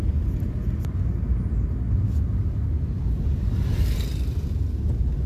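Car cabin noise while driving: a steady low engine and road rumble, with a brief hiss about three and a half seconds in.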